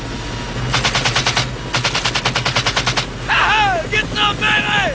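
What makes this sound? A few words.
machine gun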